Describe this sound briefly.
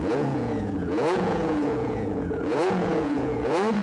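Honda CB400 motorcycle engine with an Akrapovič aftermarket exhaust being revved in quick blips.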